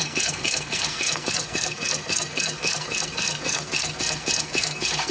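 Home-built tin-can Stirling engine running steadily, about six swishing strokes a second. Its steel-wool displacer rubs inside the cylinder on each stroke.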